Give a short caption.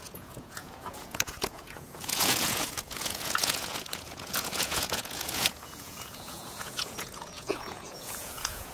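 Dogs crunching and chewing raw carrots: bouts of sharp, irregular crunches with short quieter pauses between them.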